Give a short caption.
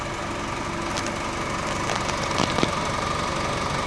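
2012 Honda Civic EX's 1.8-litre four-cylinder engine idling steadily with the hood open, running for an alternator output test that shows the alternator undercharging at under 13 volts.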